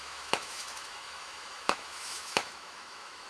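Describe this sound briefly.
Firework fountains hissing steadily and slowly growing louder.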